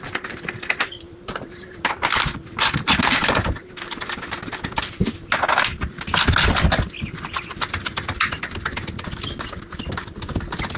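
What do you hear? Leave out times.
Hand ratchet wrench clicking in quick runs as the Jeep Gladiator's hardtop bolts are loosened.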